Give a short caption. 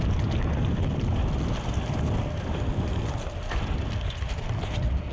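Wind buffeting a camera microphone on a moving bicycle, over the low rumble of a Cannondale CAADX cyclocross bike's tyres rolling on packed gravel, with a few small clicks.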